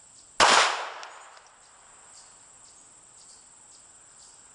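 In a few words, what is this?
pistol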